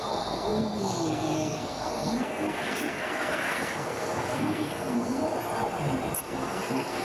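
Steady, loud street traffic noise, with indistinct voices underneath now and then.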